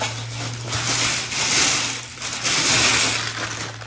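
Plastic wrapping rustling and crinkling as it is pulled off a light stand, in two longer stretches in the middle, over a steady low hum.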